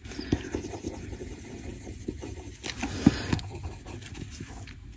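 Derwent Lightfast coloured pencil scribbling on paper: a faint, uneven scratching, with a small sharp knock about three seconds in.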